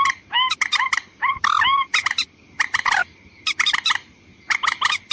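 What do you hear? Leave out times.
Watercock calls used as a hunting lure to draw in females and males: rapid series of short notes repeated in dense bouts with brief gaps, over a thin steady high tone.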